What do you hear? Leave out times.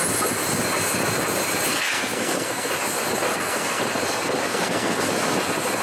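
Susquehanna 142, a 2-8-2 steam locomotive, running at speed with a train, heard from a car pacing alongside: a steady rush of running noise.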